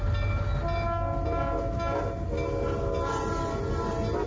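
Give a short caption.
Diesel freight locomotive rumbling with steady high squealing tones from the train.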